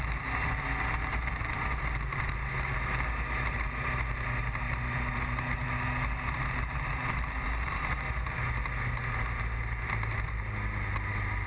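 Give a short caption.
Vehicle engine running steadily at road speed, heard from onboard, over a constant rush of road and wind noise.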